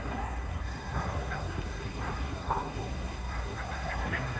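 Helmeted guineafowl giving short, scattered calls over a faint steady low rumble.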